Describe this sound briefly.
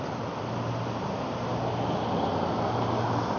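Steady city street traffic heard from a moving bicycle.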